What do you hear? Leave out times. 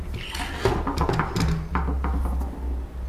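Small clinks and knocks of objects being handled on a desk, over a low steady hum.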